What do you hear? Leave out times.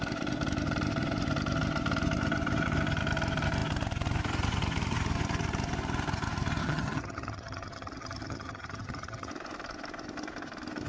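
The engine of a two-wheel walking tractor runs steadily as it churns a flooded rice paddy with its cage wheels. Its level and pitch shift abruptly a few times.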